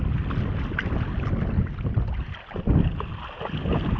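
Wind buffeting the microphone over choppy sea water, with brief splashing as a hooked sea bass thrashes at the surface.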